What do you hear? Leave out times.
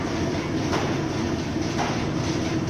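Automatic paper reel-to-sheet cutting machine running.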